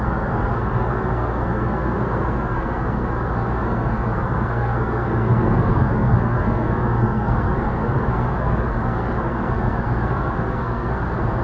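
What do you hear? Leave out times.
Steady road and engine noise inside a Volkswagen Scirocco's cabin, cruising at motorway speed of about 120 km/h.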